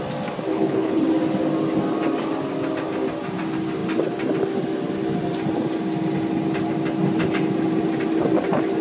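Small boat's engine running steadily under way, a constant droning note over the rush of water churned up in its wake, with scattered splashes and knocks.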